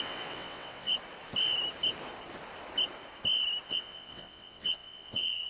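A whistle blown in a repeating pattern of short, long and short blasts on one high pitch, about one group every two seconds. The pattern comes three times in full, over a faint hiss.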